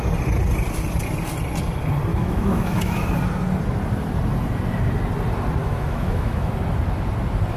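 City street traffic: a steady low rumble of car and motorcycle engines idling and passing through an intersection, with a few faint clicks about one to three seconds in.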